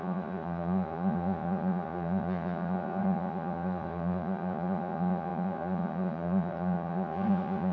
Soundscapes > Urban
Splott - Water Tower Electrical Hum 01 (Tuned to G) - Splott Beach Costal Path
splott, fieldrecording, wales